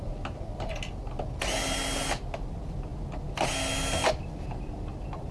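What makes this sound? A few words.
drill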